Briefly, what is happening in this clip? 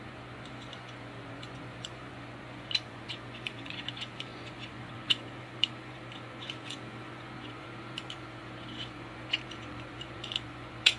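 Stainless steel multi-tool being handled.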